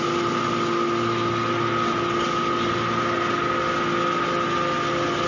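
Hydraulic metal-shaving briquetting press running steadily: an even machine noise with a constant high whine over a lower hum.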